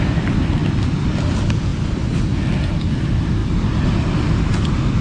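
Steady low rumble of wind buffeting a body-worn camera's microphone, with a few faint clicks of handling.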